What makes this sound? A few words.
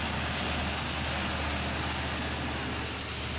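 diesel locomotive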